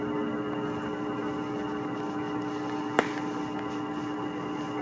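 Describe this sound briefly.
A steady hum made of several held tones.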